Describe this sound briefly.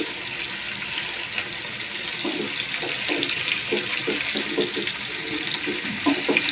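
Masala-coated fish steaks shallow-frying in hot oil in a pan, a steady sizzle.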